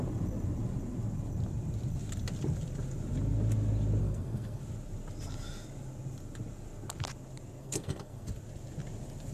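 Car driving slowly, heard from inside the cabin: a steady low engine and road rumble that swells louder for a moment about three and a half seconds in. A few light clicks or knocks come in the second half.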